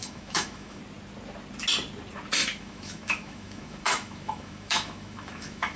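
Wet mouth smacks and finger-licking of people eating eba dipped in slimy okra soup by hand: about half a dozen short, sharp smacks spaced roughly a second apart.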